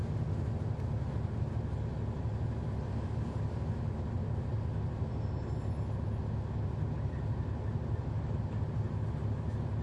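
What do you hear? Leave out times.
Cummins ISL9 six-cylinder diesel engine of a 2011 NABI 40-foot transit bus, heard from inside at the rear of the bus, running with a steady low rumble.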